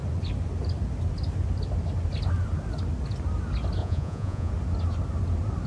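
Birds calling faintly over a low steady rumble. Short high chirps come every so often, and from about two and a half seconds in a wavering call rises and falls again and again.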